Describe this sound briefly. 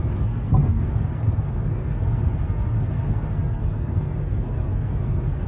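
Steady low road and engine noise inside a car's cabin at highway speed.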